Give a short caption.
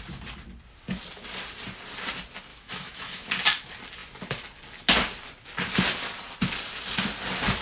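Box and packaging being handled: irregular rustling and sliding.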